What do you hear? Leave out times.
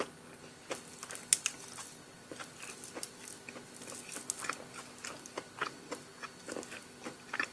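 Close-miked chewing: a person biting and chewing crunchy raw greens and fried fish.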